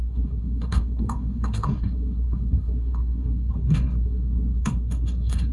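Light, irregular metal clicks and taps of a small Allen wrench in the set screw of a chrome Delta shower handle, as the screw is tightened a half turn at a time and the wrench is pulled out and reseated.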